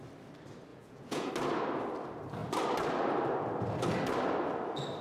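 Squash rally: sharp, echoing cracks of the ball struck by racquets and hitting the court walls, four hard hits in pairs after a quiet first second, with a short high squeak near the end.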